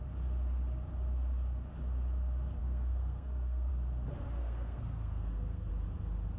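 Fishing boat under way at speed: a steady engine drone and water rushing along the hull, under a heavy low wind rumble on the microphone. The rumble throbs about once a second for the first half, then runs steadier.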